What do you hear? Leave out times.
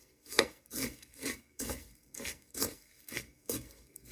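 Metal spoon stirring dry puffed rice, sev and chopped vegetables in a ceramic bowl.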